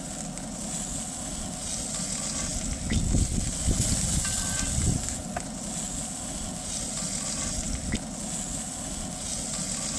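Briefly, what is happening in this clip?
T-bone steak sizzling in hot butter in a cast-iron grill pan while being basted with a spoon, a steady sizzle that swells several times as fat is spooned over the meat, with occasional light clinks of the spoon against the pan.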